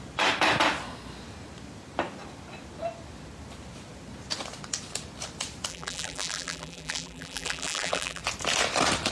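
A trading-card pack wrapper being torn open and crinkled by hand. A few sharp crackles come about half a second in, then a run of crinkling builds and peaks shortly before the end.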